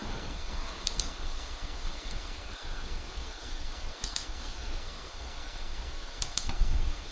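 Computer mouse clicking: three quick pairs of clicks, about a second in, about four seconds in and about six and a half seconds in, over a faint low hum.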